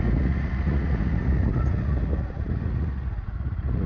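Low, steady rumble of a moving vehicle's engine and road noise.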